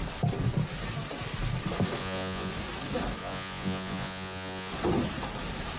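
Many camera shutters from a crowd of press photographers firing at once, a steady patter of rapid clicks with a few louder clicks now and then.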